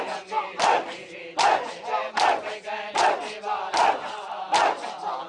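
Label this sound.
chest beating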